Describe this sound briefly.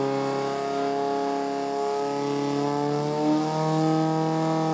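Portable fire pump's engine running at full revs, driving water out to two hose lines.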